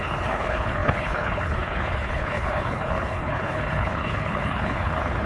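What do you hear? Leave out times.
An Airbus A320's jet engines at takeoff thrust as the airliner lifts off and climbs away.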